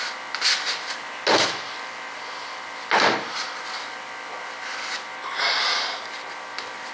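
Two sharp knocks about a second and a half apart as tools or parts are set down or tapped on a workbench, with light handling clicks before them and a brief rustle near the end.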